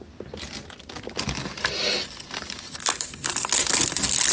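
Thin clear plastic bag crinkling as it is handled and opened, starting about a second in and getting louder and busier in the last second and a half.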